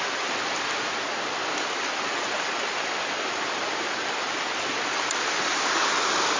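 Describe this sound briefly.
Fast-flowing stream water rushing steadily.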